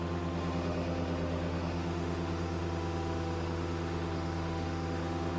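Paramotor engine and propeller running at full power in a hands-off climb, a loud steady drone that holds one pitch throughout.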